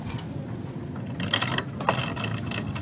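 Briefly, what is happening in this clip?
Metal clinking and scraping of hand tools and bolts against steel suspension parts as a coilover shock's lower mount is lined up and bolted, in irregular clusters of sharp clicks and clanks.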